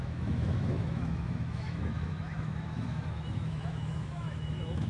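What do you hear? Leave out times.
Crowd voices over the steady low rumble of vehicles moving slowly through a street crowd.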